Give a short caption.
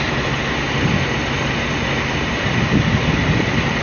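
Semi truck's diesel engine idling close by.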